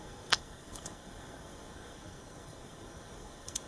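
Computer mouse clicking a few times over a quiet room: one sharp click about half a second in, a lighter double click around a second, and a faint pair of clicks near the end.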